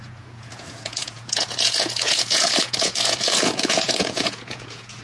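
Foil wrapper of a 2020 Bowman Baseball card pack being torn open and crinkled by hand. A crackling rustle starts about a second in and lasts about three seconds.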